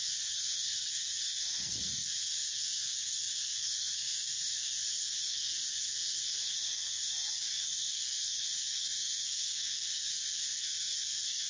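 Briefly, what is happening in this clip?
Dense chorus of insects, a steady high buzz in several layers.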